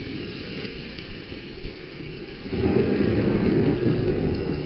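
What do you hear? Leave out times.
Torrential thunderstorm rain hissing steadily.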